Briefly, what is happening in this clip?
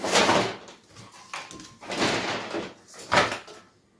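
Cardboard takeaway boxes and a paper bag being folded and rustled while a table is cleared.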